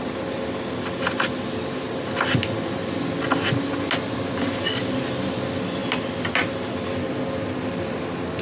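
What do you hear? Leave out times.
Chef's knife cutting raw potato into strips on an end-grain wooden cutting board.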